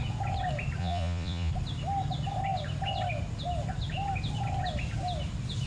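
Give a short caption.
Birds calling: long runs of short, repeated low calls.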